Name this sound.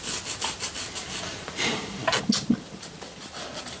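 dog nail trimming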